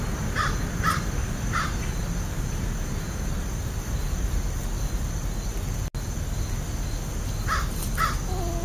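A crow cawing: three short caws about half a second in and three more near the end, over a steady low rumble.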